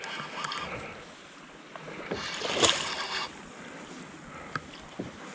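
Sea water lapping and splashing softly around a kayak, with a few short knocks and splashes and a louder spell of splashing about two and a half seconds in.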